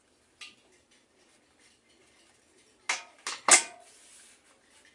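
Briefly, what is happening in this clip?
Scattered sharp knocks and clicks, each with a brief ring, as a rim ring is pressed and fitted onto the top edge of a porcelain-enamel washing-machine basket.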